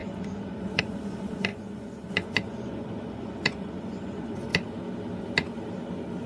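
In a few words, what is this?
utensil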